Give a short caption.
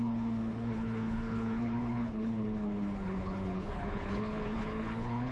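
Peugeot 208 R2 rally car's four-cylinder engine running at high revs. The pitch holds, dips briefly at each gear change and climbs again, heard from inside the cockpit.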